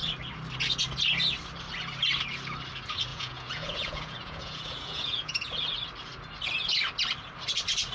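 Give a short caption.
A flock of budgerigars chattering, with many overlapping squawks and chirps that keep going without pause.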